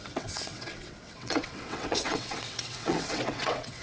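An old serpentine belt being pulled and wriggled out of an engine bay by hand: irregular scuffs, slaps and light knocks as it is worked past hoses and pulleys, the sharpest knock near the end.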